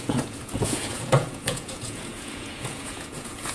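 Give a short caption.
Cats playing in and on a cardboard box: paws pattering, scratching and thumping against the cardboard in irregular flurries, with quieter pauses between.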